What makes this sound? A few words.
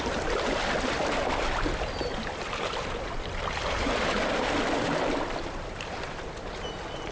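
ocean waves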